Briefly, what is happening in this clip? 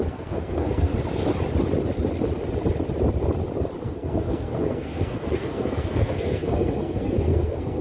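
Strong gusty wind buffeting the microphone over rough surf breaking and washing up a beach; the hiss of the surf swells a couple of times.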